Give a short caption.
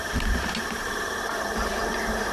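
Insects calling steadily in an evening field, a constant high trill on two pitches, with a few soft clicks and knocks scattered through.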